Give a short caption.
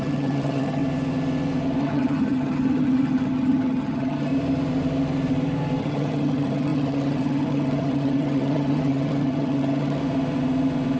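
Kubota tractor engine and its loader-mounted hydraulic snowblower running steadily, heard from inside the cab.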